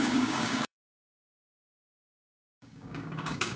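Handling noise from a camera being gripped close to the microphone: a loud rushing rumble that cuts off abruptly about a second in. After about two seconds of dead silence at an edit, rustling and bumping handling noise builds up near the end.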